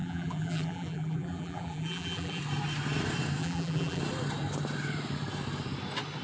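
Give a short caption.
Motorcycle engines running steadily at low revs, with people's voices around them.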